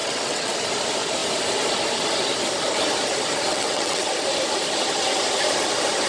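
Sea surf: small waves breaking and washing up over the sand as a steady rushing hiss, swelling slightly in the middle.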